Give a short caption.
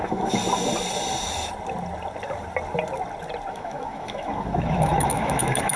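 Scuba diver breathing through a regulator underwater.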